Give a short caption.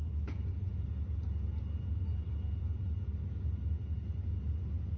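Steady low rumble of a diesel-hauled passenger train standing at the platform, its locomotive idling.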